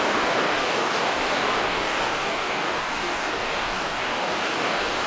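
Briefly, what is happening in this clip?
Ocean surf breaking and washing up a flat sandy beach.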